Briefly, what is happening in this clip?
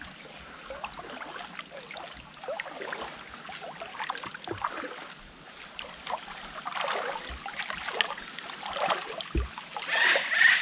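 Shallow creek water sloshing and splashing around a person's legs as they wade upstream, in irregular strokes.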